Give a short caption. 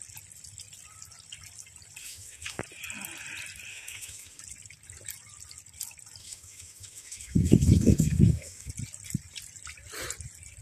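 Shallow water trickling and dripping over a woven bamboo-screen fish trap, with many small ticks and splashes.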